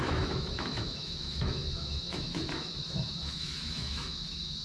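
Plastic pet carrier lid pressed shut with a sharp snap near the start, followed by a few lighter plastic knocks. A steady high insect chirring, like crickets, runs underneath throughout.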